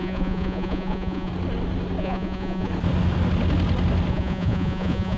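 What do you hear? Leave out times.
Steady low engine hum of machinery running under a noisy wash of street sound.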